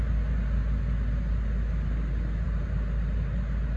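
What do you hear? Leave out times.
Hyundai HX140LC 14-tonne excavator's diesel engine running with a steady low rumble as it works the boom, arm and bucket hydraulics.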